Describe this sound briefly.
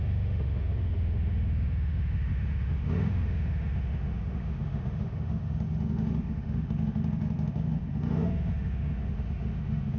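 Harley-Davidson Sportster Roadster's air-cooled V-twin, bored out to 1275cc with a Hammer Performance kit and running through a Cobra exhaust, loping at low revs for most of the time.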